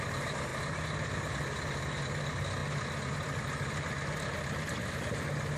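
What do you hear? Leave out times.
Scania heavy-haulage tractor unit's diesel engine running steadily at low speed, a low drone, as it slowly pulls a 50-tonne boat on a multi-axle trailer.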